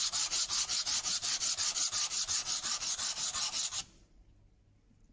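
A small wooden block is rubbed quickly back and forth on a sheet of abrasive paper, a rhythmic rasping at about six strokes a second, to flatten one face. The sanding stops abruptly about four seconds in.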